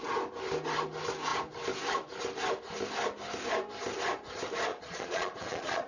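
Hand saw cutting a wooden board in steady back-and-forth strokes, about three a second, stopping near the end.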